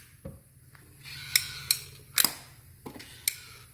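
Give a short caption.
Caulking gun being pumped to lay beads of construction adhesive on a stair tread.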